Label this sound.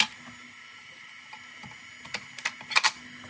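CNC router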